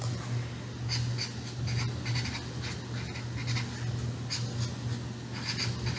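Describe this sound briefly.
Felt-tip marker writing on a small square of construction paper: faint, irregular scratching strokes as the letters are drawn, over a low steady hum.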